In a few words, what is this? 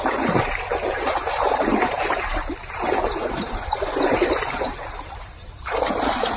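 water splashing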